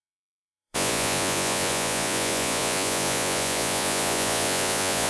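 Dead silence for about a second, then a sudden start of steady rushing of fast-flowing floodwater.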